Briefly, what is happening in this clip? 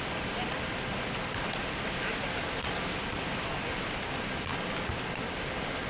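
About eight sharp clicks and taps at uneven intervals over a steady background hiss.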